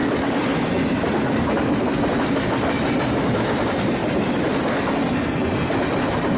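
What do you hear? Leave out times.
Double-stack intermodal train's loaded well cars rolling past: a steady, loud rumble of steel wheels on rail, with a regular clickety-clack as each set of wheels passes.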